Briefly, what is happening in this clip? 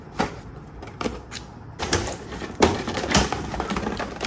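Hands handling cardboard and hard plastic toy parts: scattered taps, knocks and clicks.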